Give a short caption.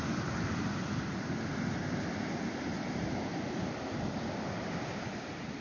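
Pacific Ocean surf breaking and washing up the beach, a continuous rushing noise that swells louder and eases off as each set of waves comes in.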